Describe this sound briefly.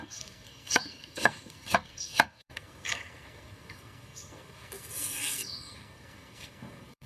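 Steel cleaver chopping carrot on a thick wooden chopping block.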